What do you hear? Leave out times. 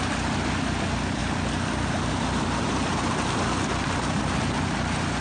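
Sea waves washing and splashing against a rocky shore, with wind on the microphone and a steady low hum underneath.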